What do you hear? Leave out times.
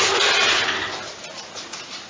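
Scattered clunks, scrapes and rattles of a kitchen oven being opened and a baking tray being taken out and handled.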